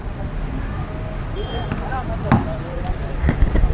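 Outdoor pedestrian ambience: indistinct voices of passers-by over a steady low rumble, with a few sharp taps or knocks, the loudest about two and a half seconds in and two more shortly before the end.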